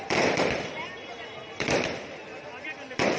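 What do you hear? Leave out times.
Fireworks and firecrackers going off in quick succession: a dense, unbroken run of sharp bangs and crackling.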